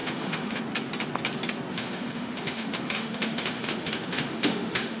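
Wire whisk beating rapidly against the sides of a stainless steel stockpot, a quick run of sharp metallic clicks several times a second, as egg whites are whisked into stock.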